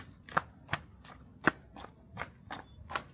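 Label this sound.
footsteps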